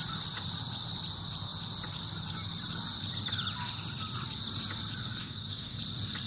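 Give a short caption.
Steady high-pitched insect chorus running without a break.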